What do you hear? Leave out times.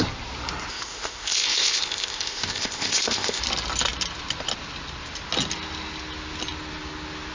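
A bunch of keys jangling and clicking in irregular clusters inside a car cabin.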